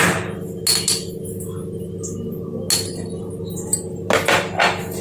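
A metal spoon clinking against a small glass bowl about six times, in light separate taps, while red chili powder is spooned out onto raw chicken pieces. A faint steady hum runs underneath.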